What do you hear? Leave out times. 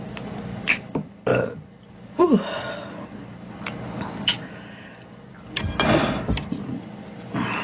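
A woman burping after gulping soda.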